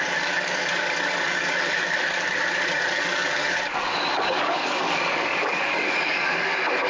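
Fishing boat's engine running steadily under deck noise. From about three and a half seconds in come irregular clanks and rattles of the anchored net gear being set.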